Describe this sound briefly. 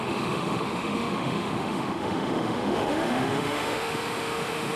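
Gas leaf blower engine running and forcing air into a homemade turbojet built from a turbocharger, with a loud steady rush of air.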